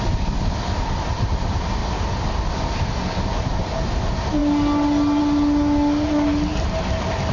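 Shatabdi Express train running at speed, a continuous rumble of wheels on rails and wind heard from an open coach doorway. About halfway through, the locomotive's horn sounds one steady blast lasting about two seconds.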